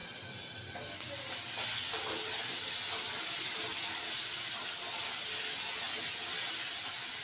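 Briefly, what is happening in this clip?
Potatoes and onions frying and sizzling in an open pan.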